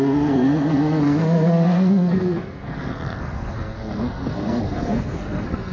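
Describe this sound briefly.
Motocross bike engine revving hard while being ridden, heard from a helmet-mounted camera with wind noise.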